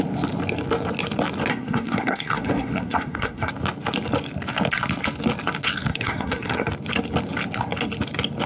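Chopsticks mixing sea urchin roe bibimbap with seaweed in a bowl: rapid, irregular clicks against the bowl over wet, sticky rice sounds.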